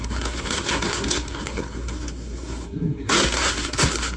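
Paper fast-food bag rustling and crinkling as it is handled and food is pulled out, with a louder crinkle a little over three seconds in.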